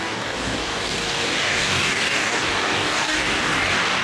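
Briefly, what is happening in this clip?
Car tyres hissing through water on a flooded, rain-soaked road.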